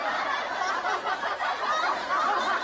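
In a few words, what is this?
laughter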